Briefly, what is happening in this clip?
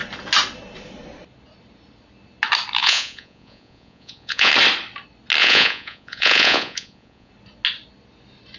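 A string of sharp plastic clicks and clacks from a 3D-printed PLA rubber band gun modelled on the Škorpion vz. 61 as it is handled and its folding wire stock is swung out. The clicks come irregularly in small groups.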